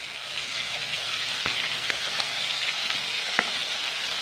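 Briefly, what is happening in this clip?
Pork belly strips frying in hot oil in a pan.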